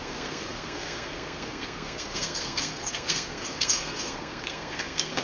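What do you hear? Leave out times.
Eating sounds at a breakfast table: scattered sharp clicks.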